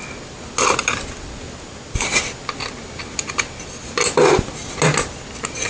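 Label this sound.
nut and threaded rod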